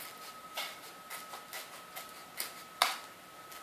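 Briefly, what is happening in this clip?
Scissors cutting a strip of taped cardboard: a series of irregular sharp snips and clicks.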